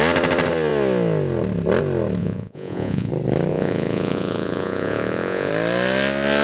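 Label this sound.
motorcycle exhaust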